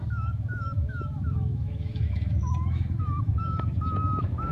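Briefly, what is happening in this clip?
Puppy whimpering.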